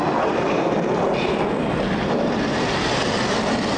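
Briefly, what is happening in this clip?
F-16 fighter jets flying past in formation, their engines heard as a steady rushing jet noise that holds even in loudness.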